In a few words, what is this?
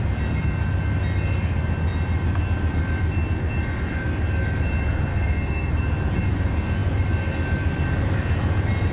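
train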